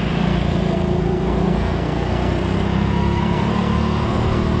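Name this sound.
go-kart engine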